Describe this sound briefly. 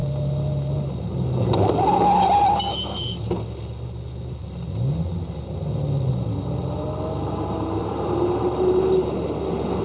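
Motor cars in town traffic: engines running and revving, their pitch stepping up and down as they speed up and slow, with a few short sharp sounds in between.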